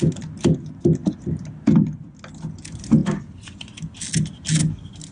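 Hand ratchet clicking and rattling in short, irregular spells as the last starter mounting bolt is worked loose.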